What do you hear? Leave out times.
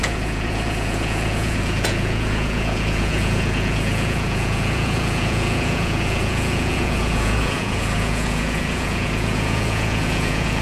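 Kubota RTV900's three-cylinder diesel engine running steadily as the vehicle is backed out, with no unusual noise.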